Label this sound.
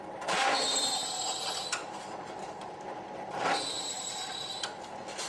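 drill press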